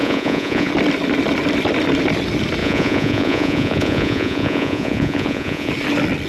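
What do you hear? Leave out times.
Mountain bike rolling fast over sandstone slickrock. The tyres make a continuous rushing noise, and the chain and frame rattle with many small knocks, over a steady buzzing hum.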